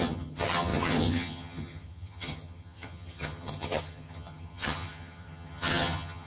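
Push-bar exit doors being pushed open and swinging back, giving a series of clunks and knocks with one heavy bang late on.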